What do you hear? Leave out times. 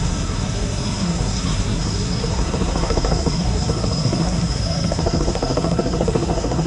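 Helicopter in flight, heard from inside the cabin: a loud, steady drone of the rotor and engine with a rapid beating underneath and a faint, steady high whine on top.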